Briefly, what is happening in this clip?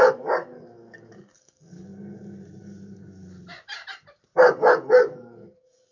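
Dog barking in quick pairs and triplets, with low growls between the barks.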